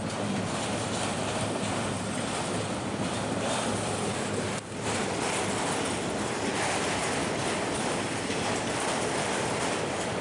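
Freight train of auto-rack cars rolling past: steady noise of steel wheels on the rails, dipping briefly about halfway through.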